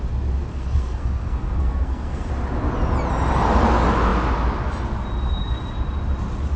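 Freight train of covered hopper cars rolling past with a steady low rumble. About halfway through, a car drives past close by, its tyre noise swelling to the loudest point and then fading.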